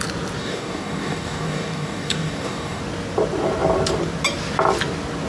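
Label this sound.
rooster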